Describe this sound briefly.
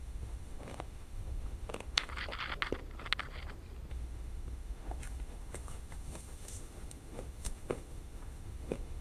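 A person biting and chewing roasted chicken wings.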